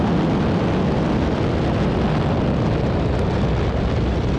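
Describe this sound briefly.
Biplane's radial engine running steadily in flight under heavy rushing wind across a wing-mounted camera, a continuous loud drone and roar.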